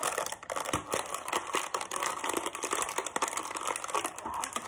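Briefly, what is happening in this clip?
Clear plastic toy wrapper being handled and pulled off a small toy.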